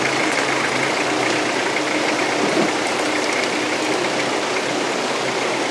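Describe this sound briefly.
Toyota Land Cruiser engine idling steadily.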